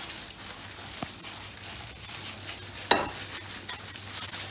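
A steel spoon stirring and scraping a dry mixture of rice flour, chopped vegetables and microgreens in a bowl, with soft rustling and a sharp click about a second in.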